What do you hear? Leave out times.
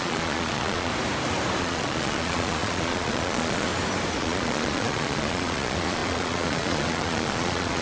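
Steady rush of falling water from a mountain waterfall tumbling over boulders into a pool, an even unbroken hiss-and-roar.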